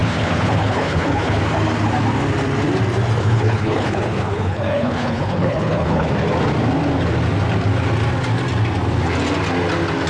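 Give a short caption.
Several banger-racing vans' engines revving hard around an oval track, with more than one engine note rising and falling at once over a steady rumble.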